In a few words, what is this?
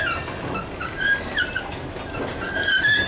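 freight train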